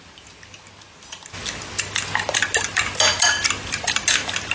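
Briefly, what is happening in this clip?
A metal spoon beating raw eggs in a bowl.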